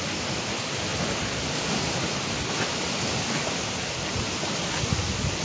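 Steady outdoor hiss of wind and surf, with soft low thumps of wind against the microphone.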